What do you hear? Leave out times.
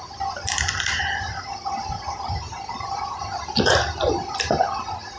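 Mouth noises and handling of a phone held right up to the face: scattered small clicks and rustles.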